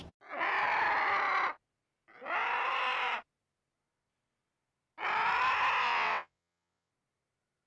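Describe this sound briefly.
An animal calling: the tail of one higher call with gliding pitch.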